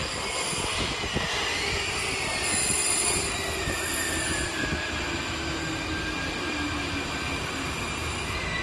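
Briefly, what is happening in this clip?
Prague metro 81-71M train braking into a station.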